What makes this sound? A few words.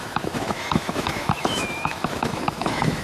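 camera tripod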